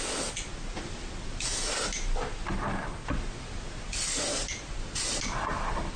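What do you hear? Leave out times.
Iwata HP-C dual-action airbrush spraying in about five short bursts of hissing air and paint, laying a very light coat.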